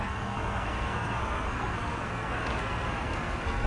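Motorcycle engine idling with a steady low rumble. A sharp knock comes near the end, just before the sound cuts off.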